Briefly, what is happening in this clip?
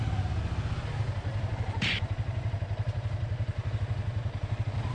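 Motorcycle engine idling with a rapid, even low pulse.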